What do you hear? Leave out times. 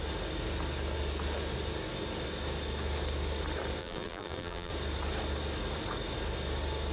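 A hand stirring a grainy feed mix of rice and sawdust in a plastic basin, a rustling scrape with scattered light clicks of grains.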